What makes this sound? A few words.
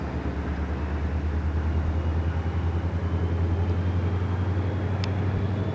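diesel locomotive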